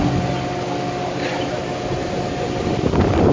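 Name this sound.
truck engine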